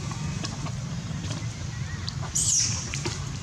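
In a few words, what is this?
background noise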